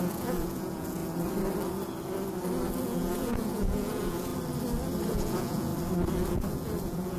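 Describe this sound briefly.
Wild honey bee colony buzzing at the hive entrance: a dense, continuous drone of many wings.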